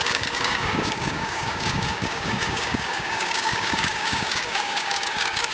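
Radio-controlled racing boats running at speed, their motors giving a steady high whine. Uneven low rumbling comes through in the first half.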